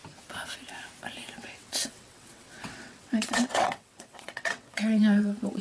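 Soft swishing and a few light taps of a makeup powder brush against skin and a compact, mixed with whispering. A spoken voice starts near the end.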